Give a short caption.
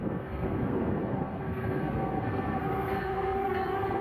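Train passing.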